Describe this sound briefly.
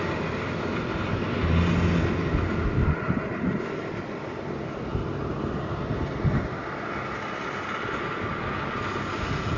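Engine of a converted rice-harvester transport machine driving through a flooded, muddy paddy. The engine note swells and eases several times and grows fainter as the machine moves away.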